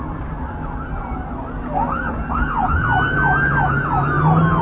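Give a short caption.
Police car siren sounding a slow rising-and-falling wail.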